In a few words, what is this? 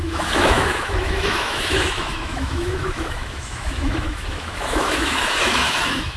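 sea waves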